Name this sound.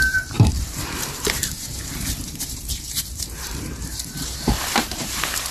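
rooster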